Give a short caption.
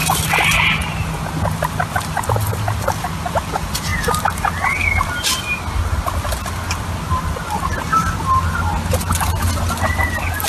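Guinea pigs foraging in dry leaf litter and mulch: faint rustling and small crisp crunches of chewing on grass, with a few short high squeaks now and then.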